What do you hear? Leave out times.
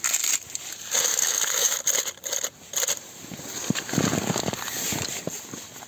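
Thin plastic bag crinkling and rustling in irregular bursts as it is pushed down and shaped inside the cup of a Jetboil stove.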